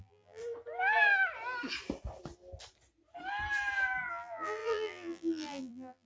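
A toddler's high-pitched, drawn-out vocal cries: a short one about a second in, then a longer one that slowly falls in pitch, with a few light knocks between them.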